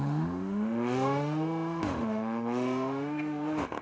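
BMW M4's S55 twin-turbo straight-six, run through a cat-less downpipe, accelerating hard as the car pulls away. The pitch climbs, drops at an upshift about two seconds in, and climbs again, then a few sharp pops and cracks sound near the end as the car moves off into the distance.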